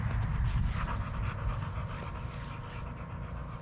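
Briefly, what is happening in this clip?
Alapaha Blueblood bulldog panting steadily.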